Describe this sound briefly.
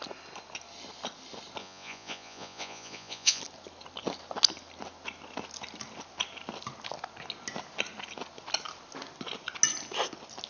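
Close-miked chewing and mouth sounds of a person eating pasta, with sharp clicks of a metal fork scraping and tapping the plate.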